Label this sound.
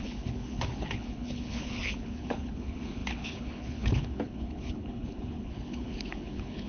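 handling noise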